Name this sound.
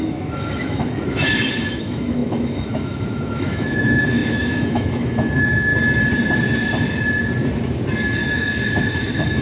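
train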